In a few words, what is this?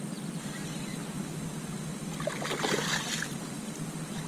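fish splash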